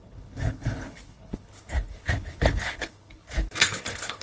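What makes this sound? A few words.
knife, water tap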